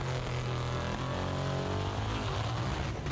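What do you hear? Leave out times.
Supercharged big-block Chevrolet V8 in an HQ Holden one-tonner revving hard through a burnout, its pitch swinging up and down as the rear tyres spin.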